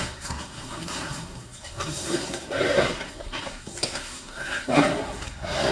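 Tableware clinking during a meal: serving tongs and forks tapping on ceramic plates and a glass dish, a scattering of light clicks with a few louder taps.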